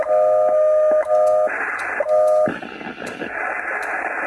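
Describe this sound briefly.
Amateur radio transceiver's receiver audio playing through a Bluetooth speaker as the dial is tuned: steady whistling tones broken by clicks.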